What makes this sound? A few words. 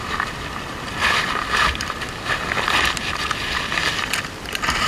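plastic bag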